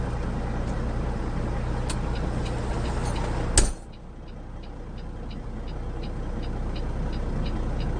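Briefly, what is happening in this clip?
Steady low hum of an idling vehicle engine.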